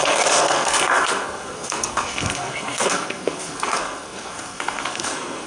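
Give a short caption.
Footsteps and scuffing on a debris-strewn corridor floor: irregular knocks, crunches and scrapes.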